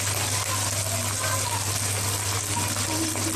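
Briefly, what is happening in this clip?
Ginger-garlic paste and ground spices frying in hot oil in a steel kadai, a steady sizzle with a few small pops, while the masala is fried down (kasha) before the meat goes in. A steady low hum runs underneath.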